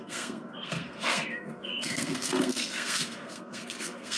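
Irregular rustling and light knocks of things being handled, with a couple of short squeaks.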